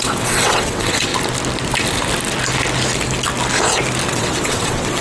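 Small irregular clicks and crackles of steamed king crab shell being picked apart with plastic-gloved fingers, over a faint steady low hum.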